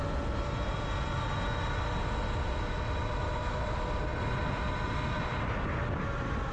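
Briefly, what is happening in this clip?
Talaria Sting R electric dirt bike's motor and chain drive whining under full throttle.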